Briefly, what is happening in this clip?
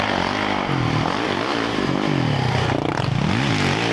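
Yamaha YZ450FX dirt bike's single-cylinder four-stroke engine revving hard and easing off again and again, its pitch rising and falling repeatedly as it is ridden.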